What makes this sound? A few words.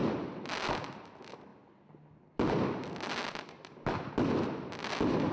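fireworks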